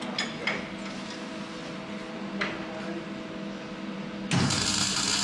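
A steady electrical hum with a few light clicks, then, about four seconds in, a loud burst of noise lasting about a second and a half: a MIG welder putting a tack weld on the Land Rover's engine mounts.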